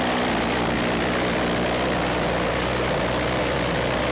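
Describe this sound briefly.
Maddox Dragon 300-pound-thrust pulsejet, fitted with a new vortex intake, starting up: two short bursts of hiss.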